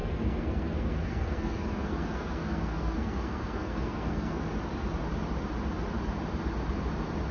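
An R188 subway train on the 7 line running: a steady rumble and hiss with a low hum underneath, unchanging throughout.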